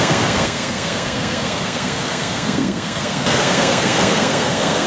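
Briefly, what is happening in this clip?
Ocean waves breaking and rushing, with wind buffeting the microphone. The roar shifts abruptly in level and tone several times.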